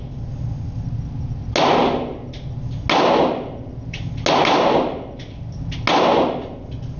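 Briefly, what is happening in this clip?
.22 Walther GSP target pistols firing single shots, heard from beside the target.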